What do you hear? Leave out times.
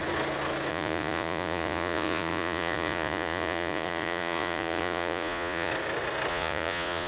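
Chevrolet Winstorm's VCDi 16-valve diesel engine idling steadily.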